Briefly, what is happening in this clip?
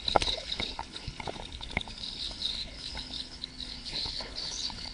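A chorus of insects chirping in rapid, high-pitched pulses.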